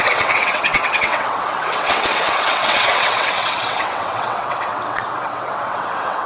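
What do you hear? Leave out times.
Steady outdoor background hiss of wind and water.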